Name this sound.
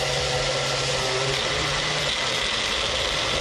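blender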